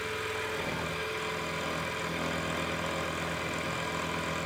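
Manual milling machine running steadily, a new cutter taking a light clean-up pass along a slot in a motorcycle brake disc. Its even running tone shifts slightly about a second in.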